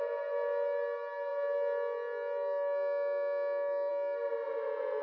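CSKA Moscow's goal siren, a civil-defense-style siren sounding one long blast. It has wound up to a steady high pitch and holds it, then begins to sink slowly in pitch near the end.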